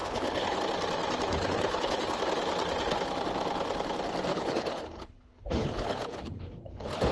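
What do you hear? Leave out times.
Small portable electric sewing machine stitching in runs.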